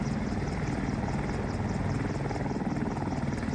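AH-64 Apache attack helicopter running on the ground, its twin turboshaft engines driving the turning main rotor, with a steady, rhythmic rotor beat.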